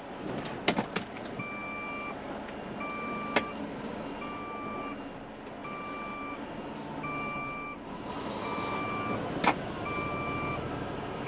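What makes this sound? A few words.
reversing alarm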